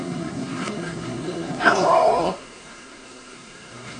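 A baby's voice: one short, high vocal sound about two seconds in that slides down in pitch. It plays over a steady electrical hum that drops away about half a second later, heard as video playback through a hall's sound system.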